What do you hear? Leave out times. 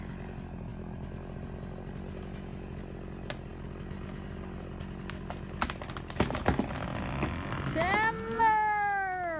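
A chainsaw idling faintly.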